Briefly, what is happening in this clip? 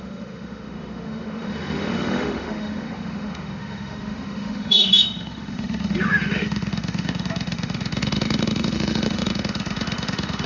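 Cruiser motorcycle engine running loud as it pulls away and rides off.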